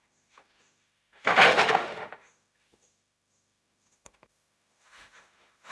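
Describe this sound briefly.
Bamboo clattering and knocking as split bamboo halves and whole bamboo poles are set down and laid in a row on a wooden frame: a string of separate knocks and rattles.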